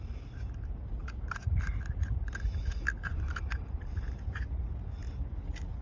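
Metal spoon scraping and clicking against an oyster shell as the shell is pried open: an irregular run of short, sharp clicks and scrapes.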